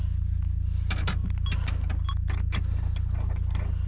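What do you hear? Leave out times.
A vehicle engine running steadily with a low drone, under many light clicks and rattles.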